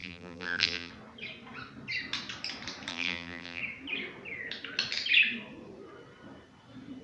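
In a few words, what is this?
budgerigar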